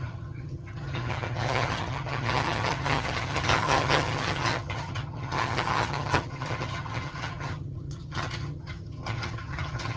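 Rustling and crinkling of a shower cap as it is pulled and adjusted over the head, busiest in the middle, over a steady low hum.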